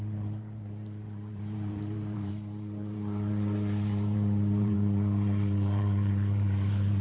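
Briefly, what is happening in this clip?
Antonov An-2 biplane's nine-cylinder radial engine and propeller at full power on the take-off run, a steady deep drone that grows loud as it passes close by.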